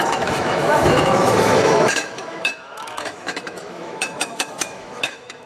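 Metal serving utensils clinking and tapping against a metal tray and ceramic plates as baklava is cut and served: a dense rush of noise for the first two seconds, then about six sharp, separate clinks.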